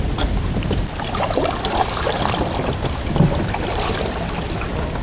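Wind rumbling on the microphone, with a steady high hiss over it.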